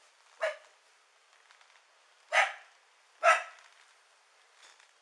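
A dog barking three times: one bark about half a second in, then two more about a second apart in the middle.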